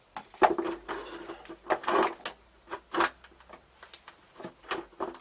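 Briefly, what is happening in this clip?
Irregular knocks, taps and clatters of a large ultracapacitor bank on a black plastic tray being handled and fitted against a concrete wall, with a small hand tool scraping and tapping at its edge. A few of the knocks are sharp and stand out from the rest.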